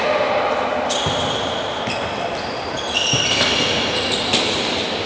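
Futsal players' shoes squeaking sharply on the indoor court floor, twice in short runs, among a few dull kicks of the ball, with echoing shouts from players early on.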